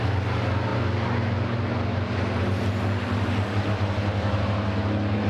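Racing trucks' diesel engines droning steadily together as the pack runs round the circuit.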